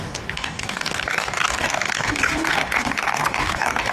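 Scattered hand-clapping from a small group of onlookers, many quick irregular claps, with people talking.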